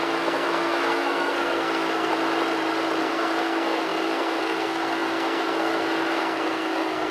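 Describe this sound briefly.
ATV engine running at a steady speed while riding over rough trail.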